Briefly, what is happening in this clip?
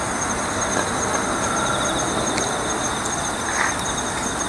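Insects chirring steadily in several high, finely pulsed trills, with a few brief knocks.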